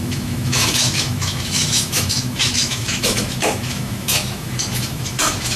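Clothes hangers clicking and scraping along a metal closet rail as garments are pushed aside: irregular sharp clicks, the loudest about five seconds in, over a faint low hum.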